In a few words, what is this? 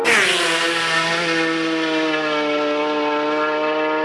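motorcycle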